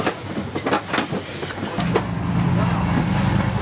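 Knocks and clatter of work with voices in the background, then about halfway through a steady low motor drone sets in and stops at the end.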